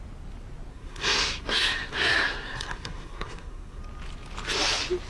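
A woman crying, with several sniffles and sobbing breaths: a cluster about half a second in, one more after the middle, and another near the end.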